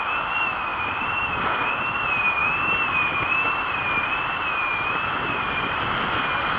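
Mountain bike rolling on tarmac under pedal power: a steady high whine that wavers up and down in pitch about once a second, over a hiss of tyre and wind noise.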